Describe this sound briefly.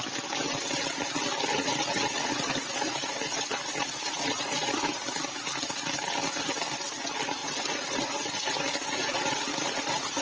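Heavy rain falling steadily on wet paving and foliage, a continuous hiss of drops.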